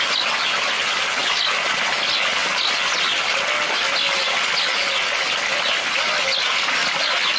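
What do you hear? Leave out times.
Steady rush of flowing water.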